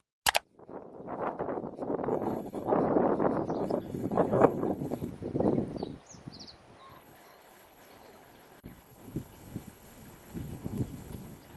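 Outdoor ambience in a grassy field. Loud rustling noise runs for the first half, then fades to faint bird chirps and a steady, high, regularly repeating ticking call, broken by a few short rustles.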